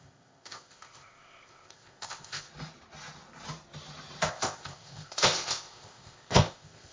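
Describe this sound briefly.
Cardboard shipping box being handled and opened: irregular knocks, scrapes and rustles as the tape is pulled off and the flaps are worked loose.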